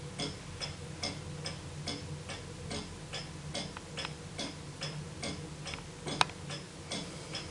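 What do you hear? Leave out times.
J&A Jump 8-inch fusee drop-dial wall regulator of about 1850, its half-deadbeat escapement ticking steadily and evenly.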